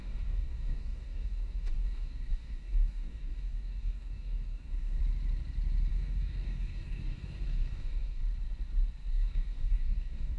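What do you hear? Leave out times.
A motorcycle ridden at road pace, heard from the bike: a steady low rumble from the 2014 Honda NC750S's parallel-twin engine, mixed with wind on the microphone.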